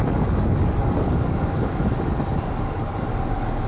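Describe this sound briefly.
Steady road noise inside a moving vehicle's cabin.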